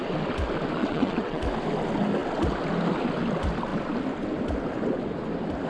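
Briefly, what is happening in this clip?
Mountain stream rushing over rocks in shallow rapids, a steady rush of water.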